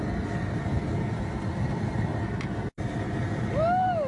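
Steady loud roar of a crawfish boil: the pot at a rolling boil over its outdoor propane burner. It cuts out for a moment about three seconds in, and near the end a brief voice-like 'ooh' rises and falls in pitch.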